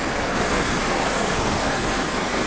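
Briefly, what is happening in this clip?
Steady aircraft engine noise with a thin high whine over a dense rush.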